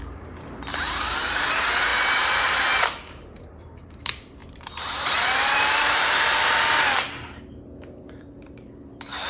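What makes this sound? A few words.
cordless drill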